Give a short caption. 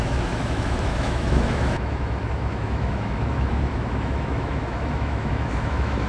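Heavy diesel trucks running, a steady low engine sound mixed with road traffic noise.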